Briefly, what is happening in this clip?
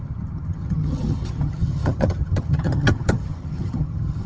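Scattered clicks, knocks and dull thumps of handling inside a stationary car's cabin, with no steady engine note.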